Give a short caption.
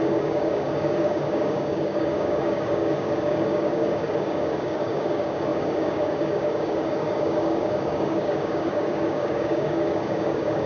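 Ribbon-burner gas forge running, freshly lit, with its combustion-air blower fan: a steady rush of burning gas and fan whir.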